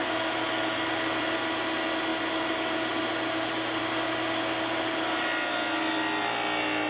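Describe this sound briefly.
Table saw fitted with a dado blade, running steadily as it cuts a half-inch-wide, quarter-inch-deep groove along a pine board.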